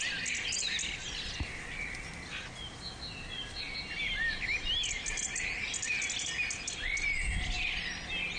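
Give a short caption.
A chorus of many wild birds chirping and calling at once, dense overlapping short chirps.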